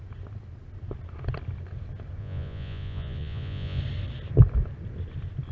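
Wind rumbling steadily on a paraglider-mounted camera's microphone in flight, with a few short knocks and bumps, the loudest about four and a half seconds in.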